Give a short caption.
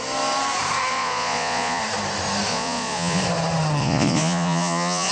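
Renault Twingo R2 Evo rally car's four-cylinder engine driven hard, its pitch climbing and dropping again and again through gear changes and corners, in three clips cut abruptly one after another.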